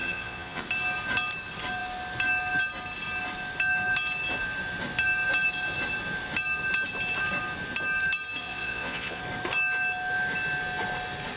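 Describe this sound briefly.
Quincy Railroad No. 2, a 2-6-2T steam tank locomotive, moving slowly past at close range.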